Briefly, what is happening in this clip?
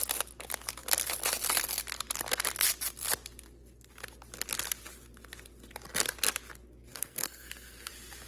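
Paper instant-oatmeal packet torn open by hand.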